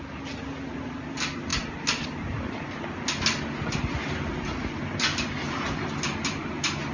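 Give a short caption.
About a dozen sharp clicks and clinks, spaced irregularly, from hands and tools working on a ceiling fan's metal motor housing and blade fittings during installation, over a steady low hum.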